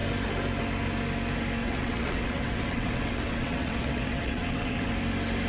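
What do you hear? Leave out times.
Scattered short whines and a few knocks.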